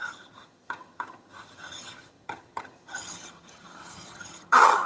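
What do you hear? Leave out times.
Fingers rubbing and squeezing a filled latex balloon, making quick squeaky rubbing strokes. These thin out to scattered squeaks and creaks.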